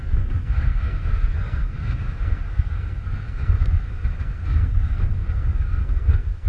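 Wind buffeting the microphone in a loud, uneven low rumble, over a steady hiss.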